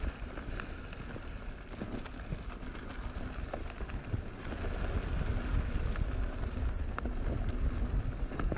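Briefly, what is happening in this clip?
Wind buffeting the microphone of a mountain bike descending a loose dirt trail, with the tyres crunching over gravel and the bike rattling.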